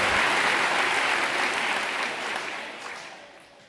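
Applause, a steady even clatter of many hands, fading out over the last second and a half until it stops.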